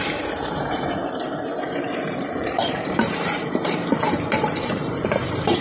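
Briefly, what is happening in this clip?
Onion masala sizzling loudly in a pot over raised heat.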